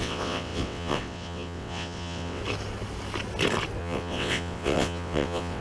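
Ice-fishing boots crunching and scuffing on lake ice close by: irregular sharp crunches and clicks, over a faint steady low hum.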